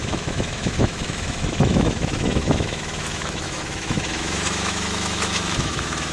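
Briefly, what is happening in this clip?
Arctic Cat 700 diesel quad bike's engine pulling a livestock trailer.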